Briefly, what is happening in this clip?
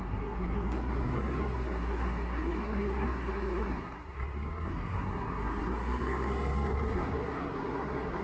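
JCB 3DX Super backhoe loader's four-cylinder diesel engine running under load, its pitch rising and falling repeatedly as the machine drives and lifts a full bucket of sand.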